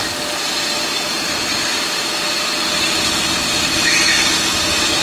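Stationary electric freight locomotive standing with its equipment running, a steady whirring hum and hiss, with a short brighter hiss about four seconds in.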